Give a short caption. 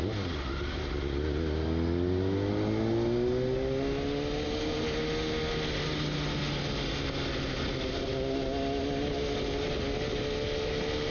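Kawasaki ZX-6R 636's inline-four engine through a Carbox racing exhaust, heard from the rider's seat.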